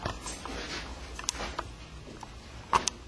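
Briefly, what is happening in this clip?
Handling noise from a handheld camcorder being carried and turned: scattered light clicks and soft rustling.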